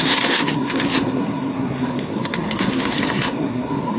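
Brown butcher paper crinkling and rustling as raw carne asada is handled and pulled apart in it, in irregular spells of crackling, over a steady low hum.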